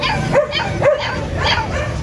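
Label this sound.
dog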